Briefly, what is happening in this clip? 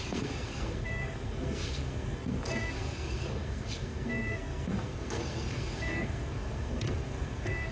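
Hospital patient monitor beeping softly.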